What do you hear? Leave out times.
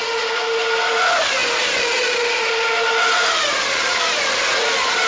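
Open-wheel race car engines screaming past one after another at high revs, each note dropping in pitch as the car goes by, over a steady engine tone. Loud throughout.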